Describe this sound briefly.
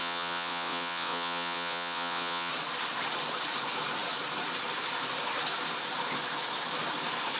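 Bathtub tap running steadily, a constant rush of water as the tub fills.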